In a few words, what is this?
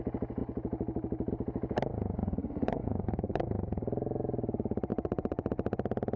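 motorcycle engine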